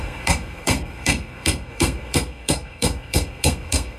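A steady series of sharp metal taps, about three a second and getting slightly quicker, each with a short ring. The likely cause is a gummed-up diesel injection pump part being worked loose at a bench vise.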